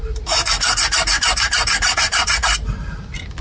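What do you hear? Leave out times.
A flat file rasping across a brass key blank clamped in locking pliers, in two runs of quick, even strokes, filing down the marks left by the lock's pins while impressioning a key.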